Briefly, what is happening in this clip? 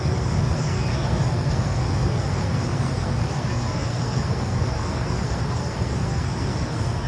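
Crickets chirring steadily in a continuous high trill, with a faster pulsing layer above it, over a low steady rumble.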